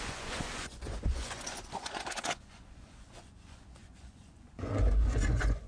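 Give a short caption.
Fabric rustling and scraping as a pillow and sleeping bag are stuffed and shuffled around.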